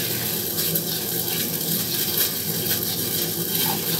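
Water at a rolling boil in a stainless steel saucepan, bubbling steadily with faint scattered pops.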